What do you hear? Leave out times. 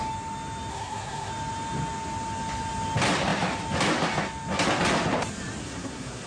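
Inside a C-17 cargo hold with the ramp open in flight, a steady rush of engine and wind noise carries a constant high tone.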